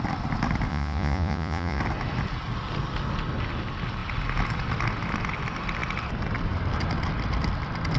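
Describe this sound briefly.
Steady wind rumble on the microphone of a camera mounted on a moving road bike, mixed with tyre and road noise.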